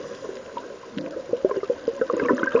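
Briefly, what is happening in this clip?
Scuba regulator breathing underwater.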